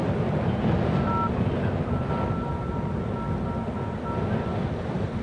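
Wind buffeting an outdoor microphone: a steady low rumble with no launch sound yet, and a faint high steady tone sounding on and off through the middle.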